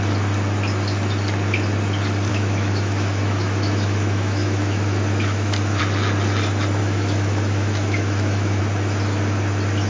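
Marine reef aquarium running: a steady low pump hum with light water dripping and trickling over it.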